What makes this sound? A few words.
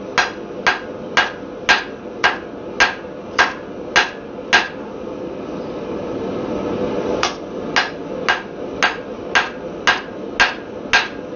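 hammer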